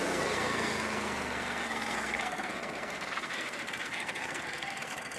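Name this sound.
sawmill engine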